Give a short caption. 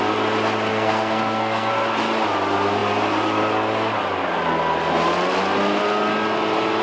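Stihl BR700 two-stroke backpack leaf blower running at high throttle with a rush of air, clearing leaves from garden beds.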